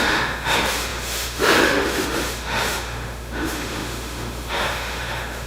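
A man breathing hard, out of breath, about one heavy breath a second, the breaths growing quieter.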